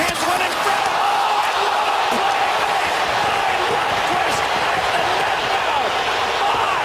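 Hockey arena crowd roaring steadily through a goalmouth scramble and save, heard on the television broadcast audio.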